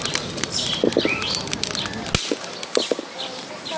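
Birds chirping, with a few light knocks as an iron kadai is set down on a clay wood-fired stove. A single sharp click comes a little past halfway.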